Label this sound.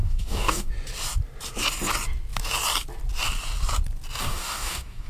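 stick on mortar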